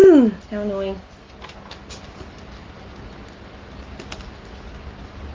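A woman's short wordless vocal sound, rising then falling in pitch, followed by a brief hum. Then come a few faint, scattered light clicks. No sewing machine is running.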